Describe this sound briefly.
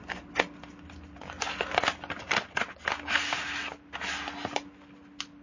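A small package opened by hand: a string of sharp clicks and taps.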